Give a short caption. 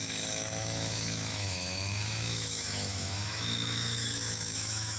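Two-stroke brush cutter (string trimmer) engine running while cutting roadside grass, its pitch rising and falling continually as it works through the grass.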